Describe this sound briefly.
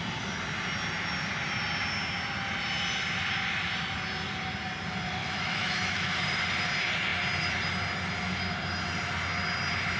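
Small camera drone's electric motors and propellers whining steadily in flight.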